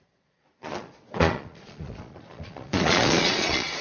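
A table laid with a tea set crashing over: a loud bang about one and a half seconds in, clattering and breaking crockery, then a long loud crash near the end that cuts off suddenly.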